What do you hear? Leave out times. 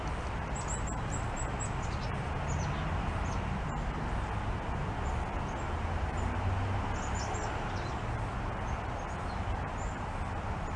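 Outdoor ambience: small birds chirping here and there, short high calls, over a steady low rumble.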